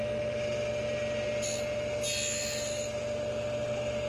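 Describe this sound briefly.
Tool post grinder running with a steady whine while its wheel grinds the teeth of a horizontal milling cutter.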